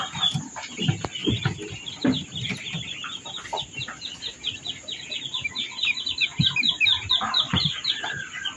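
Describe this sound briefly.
A crowd of newly hatched ducklings peeping continuously, a dense chatter of short high chirps.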